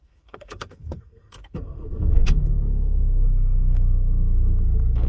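Keys jangling and clicking in the ignition of a Ford campervan, then the engine starts a little over one and a half seconds in and settles into a steady idle, heard from inside the cab.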